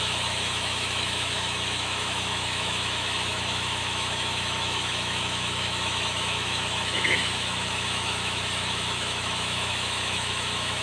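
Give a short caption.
Heavy diesel engine idling steadily, with a couple of faint metallic clicks from work on the trailer's gooseneck.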